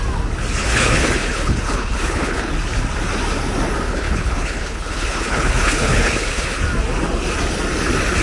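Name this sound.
sea waves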